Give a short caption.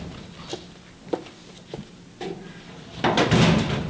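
Scattered light knocks and clicks.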